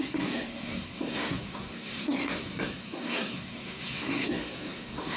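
A thin wooden rolling pin rolling and knocking on a round wooden board as flatbread dough is rolled out, along with hands working dough in a metal basin. The result is irregular soft knocks and rubbing over a faint steady hum.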